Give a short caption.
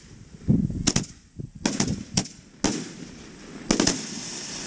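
Aerial fireworks going off overhead: a fast, irregular run of sharp bangs, many of them trailed by a low rumble.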